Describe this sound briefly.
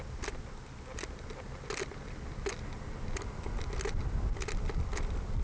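Steady rumble of wind and rolling over pavement on a moving camera.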